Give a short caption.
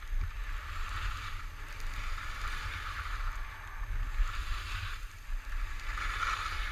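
Wind rumbling and buffeting on an action camera's microphone during a ski run downhill, with a hiss of skis on snow that swells and fades with each turn.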